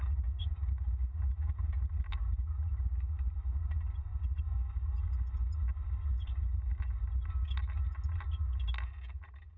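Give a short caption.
Golf cart driving, heard mainly as a heavy low rumble of wind and motion on the cart-mounted camera's microphone.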